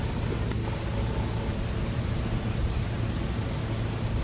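Insects, likely crickets, droning steadily at a high pitch, with a faint chirp repeating about twice a second, over a low steady rumble.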